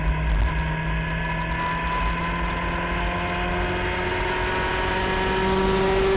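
Skip Barber formula race car engine heard from onboard, pulling under full throttle in one gear, its pitch rising slowly and steadily as the car gains speed, over a steady rush of wind noise.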